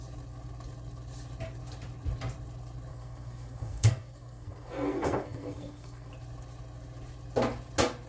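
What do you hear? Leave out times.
Kitchen clatter: scattered clicks and knocks of dishes, pots and cupboards, with a few short rustles, over a steady low hum.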